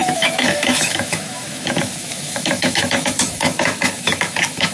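Metal spatula scraping and clicking against an aluminium frying pan while diced ham, bacon and onion are stirred in oil, in quick irregular strokes with a short pause about two seconds in.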